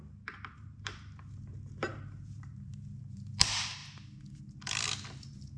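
A 5 mm hex key working the front-fender bolts on a motorcycle fork: a series of small metallic clicks and short scrapes, over a steady low hum. The loudest is a sharp click a little past halfway, followed by a brief rasp.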